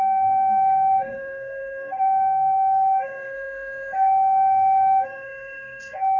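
Railroad level-crossing warning alarm sounding its two-tone signal, a lower and a louder higher tone alternating about once a second. It is the warning that a train is approaching while the gates are down.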